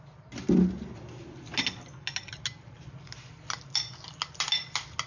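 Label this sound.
spoon and bowl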